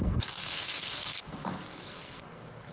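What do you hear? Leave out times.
Kitchen cooking sounds: a run of knocks and clatter.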